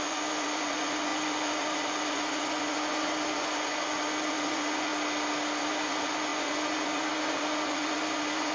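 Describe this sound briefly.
CNC router's 3.5 kW air-cooled spindle running at speed as its bit cuts acrylic sheet: a steady high whine over a constant hiss of cutting.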